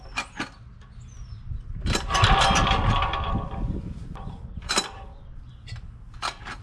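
Single-cylinder air-cooled 418cc diesel engine being hand-cranked with its recoil pull-start: two pulls, about two seconds in and again right at the end, each a short burst of rope whir and chugging compression, with sharp clicks in between. The engine is hard to start and has not yet caught.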